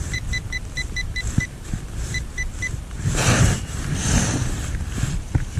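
Handheld metal-detecting pinpointer probe beeping rapidly, about five short high beeps a second, then three more after a brief pause, as it is swept through the dug soil. The beeping signals metal close to the probe tip. About three seconds in comes a louder rustling scrape, over a low rumble.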